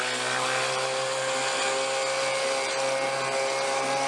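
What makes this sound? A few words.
outboard engine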